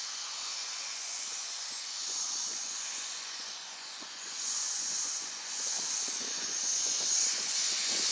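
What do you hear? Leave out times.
Wren 160 Pro model jet turbine running at taxi power: a high whine that drifts up and down in pitch over a steady rushing hiss.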